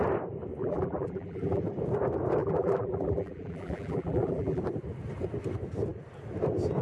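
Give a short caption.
Wind buffeting the camera microphone.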